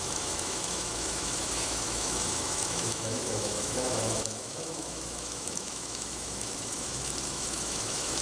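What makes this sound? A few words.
frying food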